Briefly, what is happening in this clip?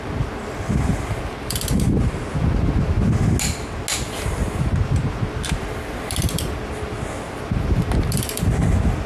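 Click-type torque wrench ratcheting and clicking on intake manifold bolts as they are tightened to spec: scattered sharp clicks.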